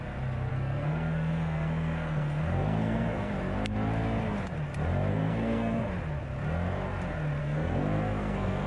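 Can-Am Maverick Trail 1000's V-twin engine revving up and dropping back in repeated surges as the side-by-side drives through mud, with a sharp knock about three and a half seconds in.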